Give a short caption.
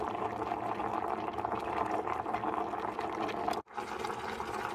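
Pork and adobo sauce of vinegar and soy sauce boiling in a stainless steel electric pot: a steady, dense bubbling.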